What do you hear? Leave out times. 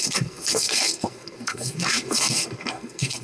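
Trading cards and pack wrappers being handled: a quick run of short, irregular rustles and crinkles.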